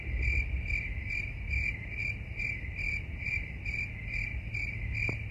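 Crickets chirping in a steady, even rhythm of about two pulses a second over a continuous high trill. The sound cuts off abruptly near the end.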